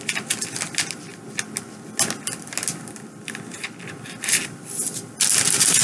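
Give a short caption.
Packaging being handled and unwrapped: scattered light clicks and rustles.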